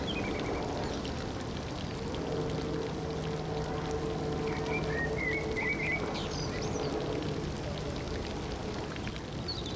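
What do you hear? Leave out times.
Steady splashing of running water.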